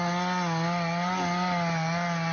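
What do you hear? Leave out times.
Two-stroke chainsaw cutting into a wooden stump.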